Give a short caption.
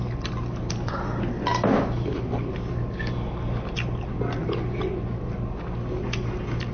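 Cutlery and dishes clinking during a meal: scattered light clicks.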